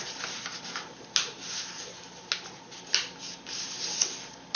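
A sheet of paper rustling and crinkling as it is folded and creased by hand, with several short sharp clicks, the loudest near the end.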